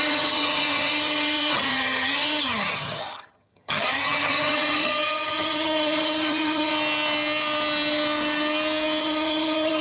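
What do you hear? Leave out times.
Hand-held immersion blender motor running in a pot of cooked tomatoes and basil, puréeing them into soup. Its pitch sags and wobbles as the blade meets the chunks.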